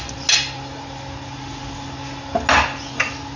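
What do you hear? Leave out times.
Sliced onions pushed off a plate into a metal pressure cooker: a few sharp clinks of the plate against the pot.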